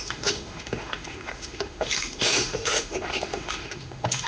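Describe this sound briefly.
A spoon and ladle clinking against a bowl while liquid sauce is ladled and dripped over a bowl of boiled eggs. Short clicks and clinks run throughout.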